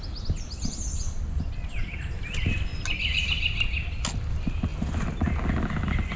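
Rustling and crunching in dry leaves with sharp clicks and knocks from gear being handled, while small birds chirp in short high phrases about a second in and again around the middle.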